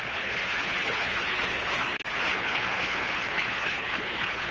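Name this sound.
crowd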